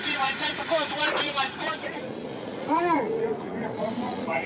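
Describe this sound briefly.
Crew voices calling out over a steady background hiss.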